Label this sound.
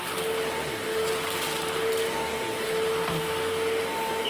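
vacuum cleaner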